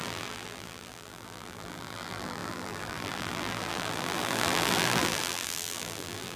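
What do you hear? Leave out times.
Surf breaking on a beach: waves crash and wash up the shore in swells.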